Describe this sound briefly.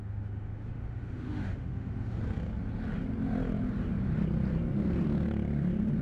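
Motorcycle engine running while riding in traffic.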